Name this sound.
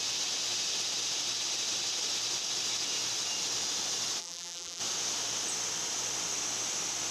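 insects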